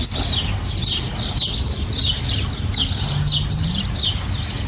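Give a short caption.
Small birds chirping continuously in quick, high, falling notes.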